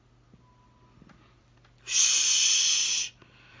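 A woman's loud, drawn-out 'shh' shushing sound, starting about two seconds in and lasting just over a second.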